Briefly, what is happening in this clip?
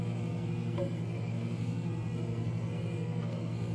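Steady, unchanging low mechanical hum of a running engine or motor.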